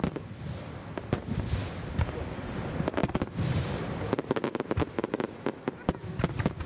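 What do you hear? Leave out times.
Aerial firework shells bursting in quick, irregular succession.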